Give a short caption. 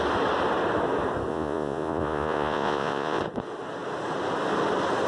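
Steady rushing background noise with no clear source.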